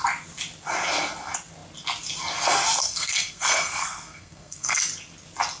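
Wet slurping, sucking and chewing of a mouth working on raw octopus tentacles, with irregular lip smacks.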